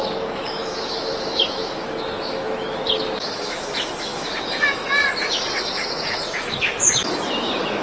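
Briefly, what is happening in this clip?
Mallard ducklings peeping: many short, high chirps, over a steady outdoor background.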